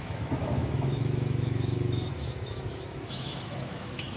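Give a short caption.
Street traffic: motor vehicles running past.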